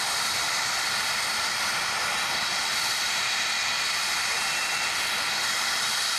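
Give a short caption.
UH-60 Black Hawk helicopter's twin turboshaft engines running on the ground: a loud, steady turbine whine over a rushing noise, holding even throughout.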